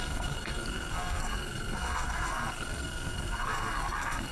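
Pencil scratching on paper in a few short stretches of strokes as letters are written by hand.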